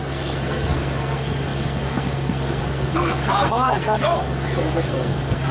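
Wind noise on the microphone over a steady low drone, with a brief distant shout a little past halfway.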